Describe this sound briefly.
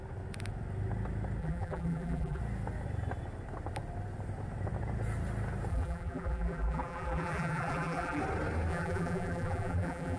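Bajaj four-stroke auto-rickshaw engine running in slow traffic through rain-flooded streets, a steady low rumble.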